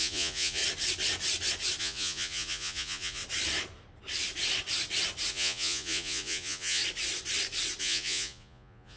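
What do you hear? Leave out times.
Hand-sanding a pine board with sandpaper wrapped around a small wooden block.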